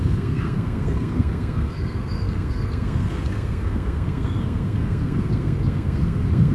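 Low, gusting wind noise on the microphone, with short bird chirps scattered faintly through it.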